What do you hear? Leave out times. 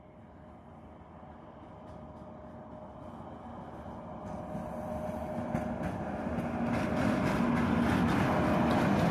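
3ES5K 'Ermak' three-section electric locomotive hauling a freight train out of the station under power, approaching: a steady hum over the rumble of wheels on rail, growing steadily louder as it draws near.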